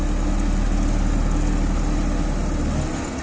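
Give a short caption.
Diesel engine of a Hamm tandem drum road roller running steadily with a deep hum, as it compacts fresh asphalt.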